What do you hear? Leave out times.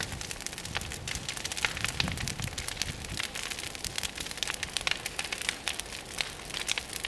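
Large brush pile of tree branches burning hard, with continuous dense crackling and popping over the hiss of the flames.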